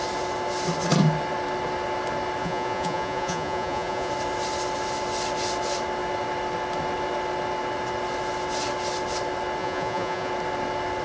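Powered-on QIDI X-MAX 3D printer humming steadily with several constant tones, while a leveling card brushes softly between the nozzle and build plate a few times. One sharp knock comes about a second in.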